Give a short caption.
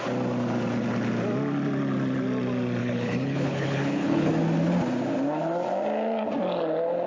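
Supercar engines revving and pulling away in a few short clips joined by abrupt cuts, the engine note rising and falling in pitch.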